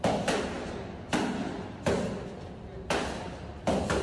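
Sharp smacks of strikes in a boxing pad drill, six in about four seconds at an uneven pace, each ringing on in a long echo off bare concrete walls.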